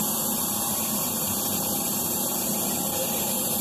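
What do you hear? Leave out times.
Pressure washer's rotary surface cleaner running over concrete: a steady rush of high-pressure water from the spray bar spinning under its round housing.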